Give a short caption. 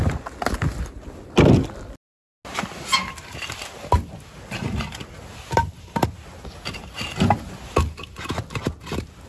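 Scattered knocks, clicks and clunks of things being handled.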